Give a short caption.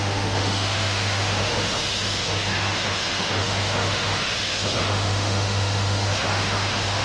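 Electric pet blower dryer running steadily: a loud rush of air with a constant motor hum underneath, as its nozzle is worked over a wet dog's coat.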